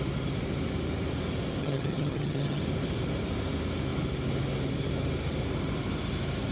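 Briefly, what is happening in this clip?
Helicopter in flight: the steady drone of its engine and rotor, heard from inside the cabin.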